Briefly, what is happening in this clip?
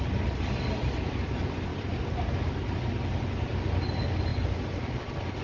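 Steady low rumble of city traffic.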